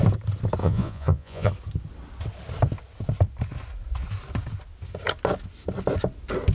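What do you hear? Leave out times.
Shoes being picked up and set down on a closet shelf: a run of irregular knocks, thuds and rustles, with handling of the camera.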